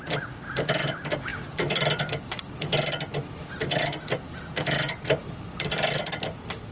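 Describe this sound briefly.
Ratchet handle of a 2-ton scissor jack being swung back and forth to turn the jack's screw.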